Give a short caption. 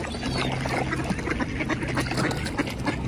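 A flock of mallard ducks quacking and chattering busily, with a few thin high calls above them.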